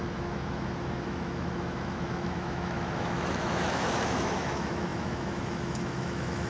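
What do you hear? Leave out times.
CSX freight train's locomotive horn sounding three blasts across the river, the last the longest, over the steady low rumble of the passing train. Three short swells of rushing noise rise and fall over it.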